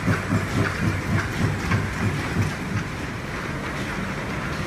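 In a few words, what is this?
stationary engine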